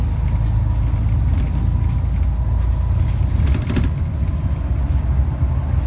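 Steady low rumble of a city bus's engine and road noise, heard from inside the cabin, with a short run of clicks about three and a half seconds in.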